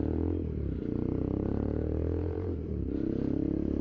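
TVS Apache RTR 200 4V's single-cylinder engine running through an aftermarket full-system exhaust while being ridden. The engine note drops sharply and climbs again twice, about a second in and near three seconds.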